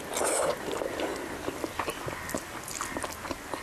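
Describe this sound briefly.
Close-miked eating of rice and omelette by hand.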